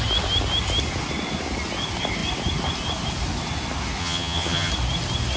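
Fire-scene ambience: a steady low rumble and hiss, over which a high-pitched trill of quick rising chirps repeats about every two seconds, each trill ending in a short flat note.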